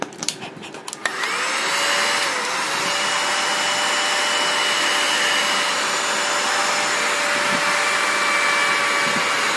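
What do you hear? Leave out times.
Small metal clicks and scrapes of a flat-blade tool picking at the soldered slip ring joints of an alternator rotor.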